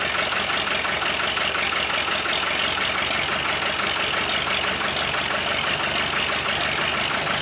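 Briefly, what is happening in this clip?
A 1955 International TD6 crawler's four-cylinder engine idling steadily while it warms up.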